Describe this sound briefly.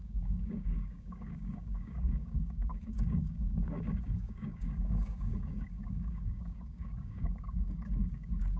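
Wind buffeting the microphone as a low, uneven rumble, with water splashing and lapping against the hulls of a sailing kayak underway.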